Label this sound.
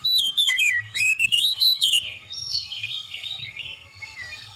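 magpie-robin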